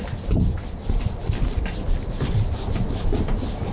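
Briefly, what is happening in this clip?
Irregular rubbing and scraping with scattered soft knocks.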